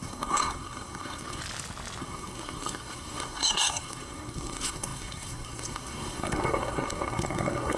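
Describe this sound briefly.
Cooking over a campfire: a wooden spoon stirring in a cast-iron Dutch oven, with scattered sharp metallic clinks from the pots.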